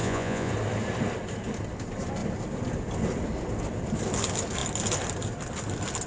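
Running noise inside a JR East E657-series limited express car at speed: a steady rumble of wheels on rail. It is a little louder in the first second, as another train passes close alongside.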